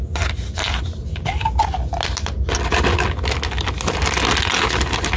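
Clear plastic packaging and a plastic bag crinkling and rustling as hands handle a small plastic bit container, with scattered small clicks. The rustling is thickest from about two and a half seconds in.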